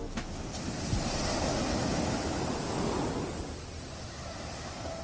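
Ocean surf breaking against a rocky shore, an even rushing wash that swells about a second in and eases off after three seconds, with wind on the microphone.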